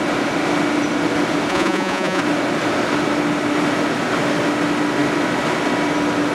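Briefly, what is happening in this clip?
UNISIG B700 BTA deep hole drilling machine running.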